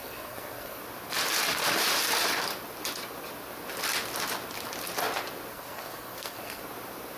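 A cat moving in a fabric play tunnel, the tunnel's material rustling in a loud burst of about a second, then a few shorter, fainter rustles.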